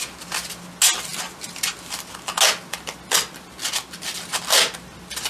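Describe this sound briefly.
Scissors working pink crepe-paper petals, curling the petal tips over the blade: a run of sharp, irregular snips and clicks.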